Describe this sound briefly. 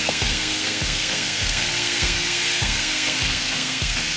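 Minced garlic and onion sizzling in a nonstick frying pan as a cooking-wine and syrup sauce reduces, with a wooden spatula stirring and scraping across the pan.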